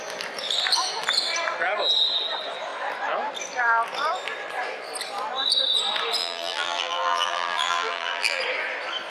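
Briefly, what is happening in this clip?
A basketball dribbled on a hardwood court, with repeated bounces, under the voices of players and spectators calling out. All of it echoes in a large indoor sports hall.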